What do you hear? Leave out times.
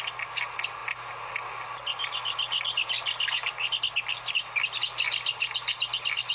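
Small birds twittering in a dense run of quick, high chirps over a low steady hum.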